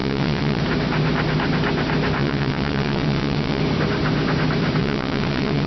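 Coloured pencil scratching on drawing paper in quick, even back-and-forth shading strokes, over a steady low hum.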